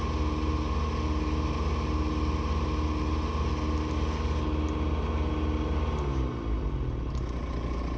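Engine running steadily at raised throttle with no load, then throttled back about six seconds in, its revs falling to a steady idle.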